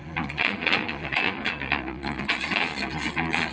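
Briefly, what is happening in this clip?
Tata Hitachi 220 LC excavator's diesel engine running, with its bucket scraping and crunching through dry soil.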